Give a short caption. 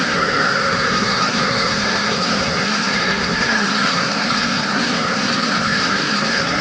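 Lambretta SX 200 scooter's single-cylinder two-stroke engine running on the move, its pitch rising and falling several times with the throttle, over a steady rush of wind and road noise.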